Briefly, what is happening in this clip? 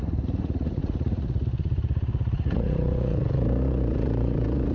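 Enduro dirt bike engine heard close up while riding, its note repeatedly climbing and dropping as the throttle is opened and eased, with knocks and rattles from the bike over rough ground.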